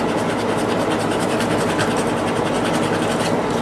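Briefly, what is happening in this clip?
Wooden grip scales of a Belgian M1924 bayonet being worked by hand with an abrasive in fast, steady back-and-forth scraping strokes, smoothing off excess glue.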